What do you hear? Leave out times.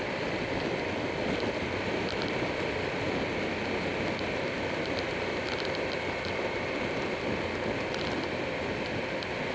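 Wind rushing over a motorcycle-mounted camera at riding speed, with the motorcycle's engine running steadily underneath.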